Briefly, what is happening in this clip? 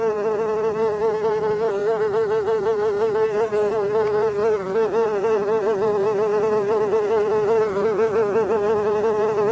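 Housefly buzzing in flight.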